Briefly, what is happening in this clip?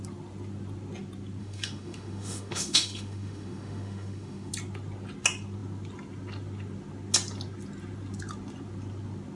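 Close-up eating sounds: wet chewing and lip smacks as steamed fish is picked apart by hand and eaten, heard as scattered sharp clicks. A steady low hum runs underneath.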